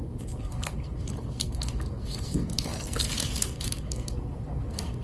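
Double-sided tape being drawn off its roll and pressed down along a laptop's metal edge with nitrile-gloved fingers: faint crackling and crinkling ticks, busiest around the middle, over a steady low hum.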